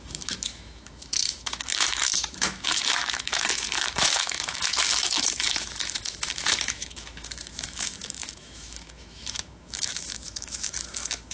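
Cellophane wrapper of a Panini Prizm basketball cello pack crinkling and tearing in irregular bursts, with one sharp crackle about three and a half seconds in.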